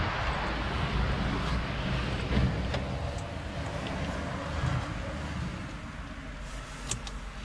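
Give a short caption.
A low rumble and hiss that fade away.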